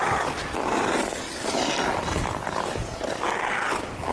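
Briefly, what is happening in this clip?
Hockey skate blades carving and scraping the ice in skating strides.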